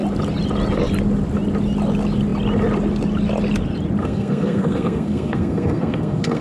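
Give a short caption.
Kayak moving across the water.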